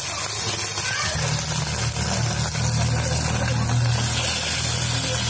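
Pabda fish sizzling in hot mustard oil in a kadai, a steady hiss of frying. A steady low hum joins about one and a half seconds in.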